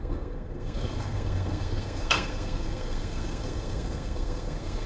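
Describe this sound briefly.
Pieces of wheat-flour puri dough sizzling as they deep-fry in hot oil in a kadhai.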